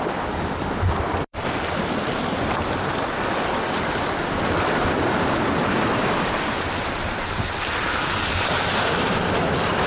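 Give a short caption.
Sea waves washing onto the shore.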